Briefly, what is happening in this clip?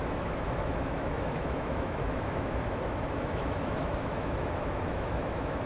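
Steady cockpit noise of a Gulfstream G150 business jet: a constant, even rumble and hiss from the engines and airframe, with no change in level.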